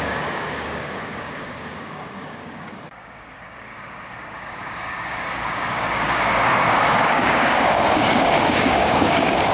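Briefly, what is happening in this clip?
Trains running through a station at speed, in three separate clips. First, an electric multiple unit rushes past and its noise fades away.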